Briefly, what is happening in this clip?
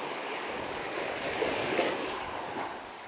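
Small sea waves washing onto the beach.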